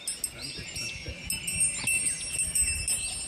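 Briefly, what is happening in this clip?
High, bell-like tinkling that comes and goes in clusters, mixed with quick chirping notes.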